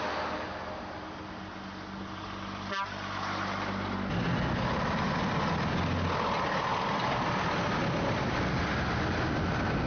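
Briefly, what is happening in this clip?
Vintage diesel trucks, old Scanias among them, running past one after another on an asphalt road, engine and tyre noise rising and falling as each goes by. Two long loud stretches of dense noise cut in and out abruptly.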